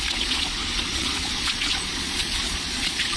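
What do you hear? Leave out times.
Shallow water trickling and running over a low concrete weir and between stones, a steady hiss of flowing water with a few faint clicks.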